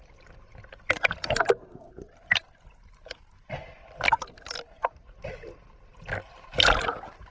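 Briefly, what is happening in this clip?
Water heard through an underwater camera.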